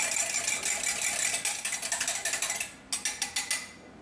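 A fork beating eggs in a glass measuring cup: rapid clicking of metal tines against the glass. It stops about two and a half seconds in, a few more strokes follow, then it fades out.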